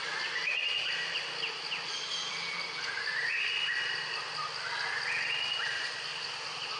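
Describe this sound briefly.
Tropical forest insect chorus: a steady high-pitched drone.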